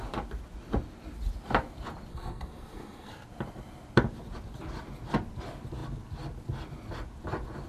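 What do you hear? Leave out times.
Hand screwdriver working screws out of a Cessna 172's aluminum fuselage skin.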